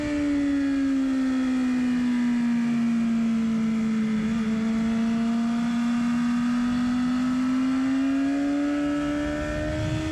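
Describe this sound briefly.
2019 BMW S 1000 RR's inline-four engine running hard on track. Its pitch falls as the bike slows into corners and climbs again under acceleration, with several sudden steps in pitch at gear changes.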